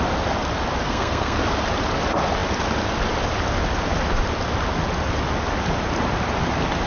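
Shallow river running over rocks: a steady rushing of water, with a few brief knocks.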